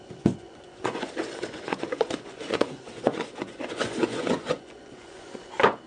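Cardboard box and foam packing insert being handled: a run of small scratches, clicks and rustles as the foam is pried out, with one louder, sharper rustle near the end.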